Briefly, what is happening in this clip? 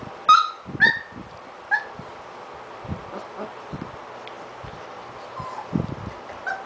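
Young puppies, three and a half weeks old, playing.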